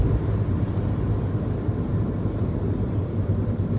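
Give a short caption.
Car driving along a city street: a steady low engine drone and road rumble, with the engine note swelling a few times and a few brief bumps.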